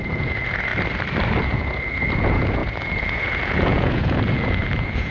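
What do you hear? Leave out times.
Wind buffeting the helmet camera's microphone while flying under an open parachute canopy, a loud rough rush.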